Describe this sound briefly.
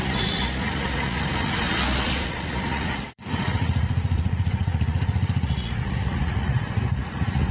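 Auto-rickshaw engine running steadily, heard from inside the open cab, with road and traffic noise from motorcycles and scooters alongside.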